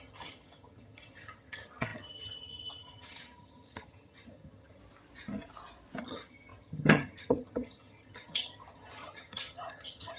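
Eating and drinking at a table: chewing and sipping, with clinks and knocks of clay chai cups and plates. The loudest knock comes about six and a half seconds in, followed by a few smaller ones.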